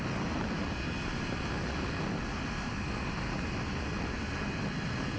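Steady rush of wind on a helmet-mounted microphone at highway speed, with the 2022 BMW S1000RR's inline-four engine running underneath.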